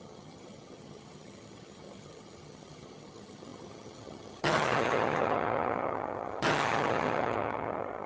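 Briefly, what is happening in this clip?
Large firecrackers going off in five loud bangs.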